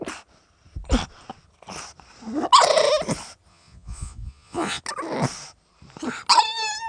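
Pug making a string of short, breathy noises about a second apart, the loudest about two and a half seconds in. Near the end comes a brief high whine.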